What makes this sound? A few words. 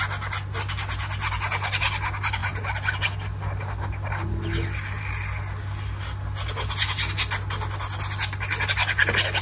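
glue bottle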